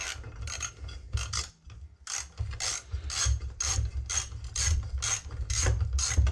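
Socket ratchet with a 10 mm socket clicking in repeated short strokes, about two or three a second, backing out a chainsaw muffler bolt, over a low steady hum.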